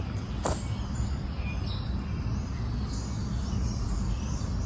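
Outdoor background noise: a steady low rumble with a few faint bird chirps. One sharp click comes about two-thirds of a second in.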